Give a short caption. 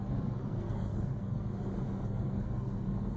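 R142 subway car running at speed through a tunnel, heard from inside the car: a steady rumble of wheels on rail with a low hum underneath.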